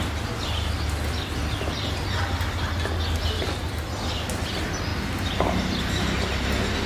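Outdoor background with a steady low rumble, broken by scattered small clicks and brief high chirps.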